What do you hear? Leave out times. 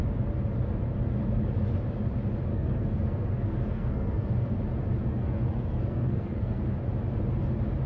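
Steady low road and engine rumble heard inside a car cruising at highway speed.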